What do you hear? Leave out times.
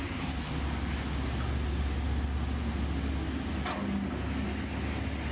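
An engine running steadily with a low rumble.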